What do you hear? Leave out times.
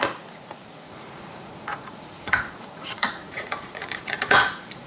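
Handling noise of PC parts on a motherboard: scattered small clicks, taps and scrapes from a precision screwdriver and M.2 SSDs being fitted into their slots.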